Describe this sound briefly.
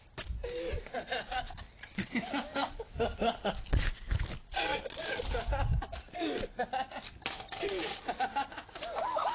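Indistinct voices and laughter, with many irregular clicks, clinks and clatter.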